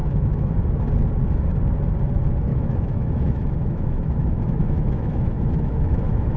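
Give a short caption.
Heavy truck's diesel engine running steadily with tyre and road noise, heard from inside the cab at highway speed.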